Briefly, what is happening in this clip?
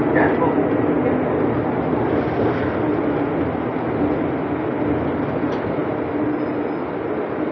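Cabin noise of a 2020 Nova Bus LFS diesel city bus under way: steady engine and road noise heard from inside the passenger compartment.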